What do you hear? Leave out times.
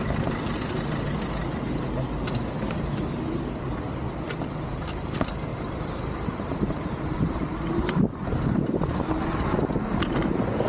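Onvo RX7 electric scooter riding.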